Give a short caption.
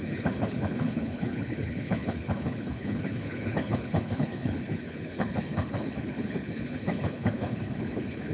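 Freight train tank cars rolling past close by: a steady rumble of steel wheels on rail, with frequent sharp clicks as the wheels cross rail joints.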